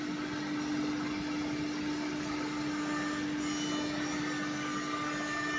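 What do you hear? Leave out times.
CNC router spindle running at a constant high speed while cutting a particleboard panel: a steady whine with overtones over a hiss.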